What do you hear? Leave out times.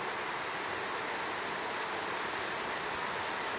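Heavy rain pouring onto wet paving, an even, unbroken hiss that holds steady throughout.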